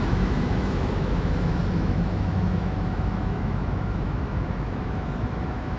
Zuoying - Train traveling through
Warning tone, Train traveling through, Traffic Noise, Rode NT4+Zoom H4n